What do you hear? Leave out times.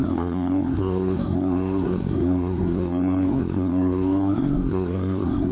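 Pit bike engine running at a steady cruising pitch while riding, heard close up.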